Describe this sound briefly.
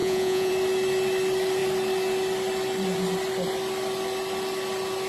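Aerolase Nd:YAG laser console running during a treatment.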